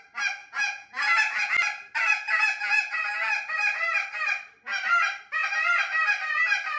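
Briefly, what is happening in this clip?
JT Calls "Short Fuse" goose call, blown by mouth, imitating Canada goose honks and clucks.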